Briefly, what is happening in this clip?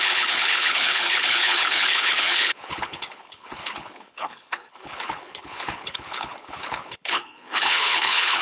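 Cold Polaris Sportsman 500 H.O. four-wheeler's single-cylinder engine being cranked over without catching.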